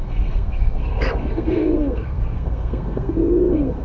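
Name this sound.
dove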